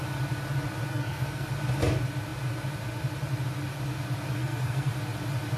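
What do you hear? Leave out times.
Steady low hum of a kitchen appliance's fan, with a thin high whine over it, while food cooks in a pan on the hob.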